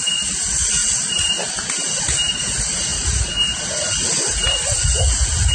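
Steady hiss of running water in a muddy stream-fed pond, with a few short splashes and knocks.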